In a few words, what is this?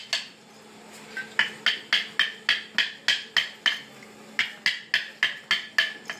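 mallet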